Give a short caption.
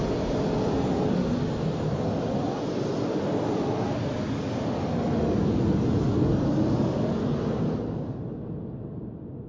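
Twin MiG-21 turbojet engines of the Big Wind fire-fighting tank running at full throttle.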